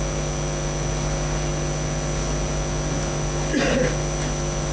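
Steady low electrical hum, with one short, louder sound a little under four seconds in.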